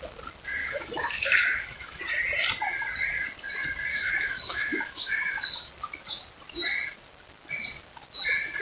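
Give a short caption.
Small birds chirping and calling repeatedly, in quick trills and short chirps, over a low steady rumble.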